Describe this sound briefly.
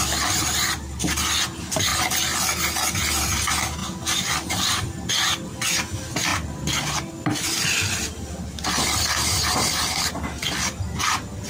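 A spoon stirring dry flour and chopped onion in a bowl makes irregular scraping, rasping strokes. A few light knocks of the spoon against the bowl come through.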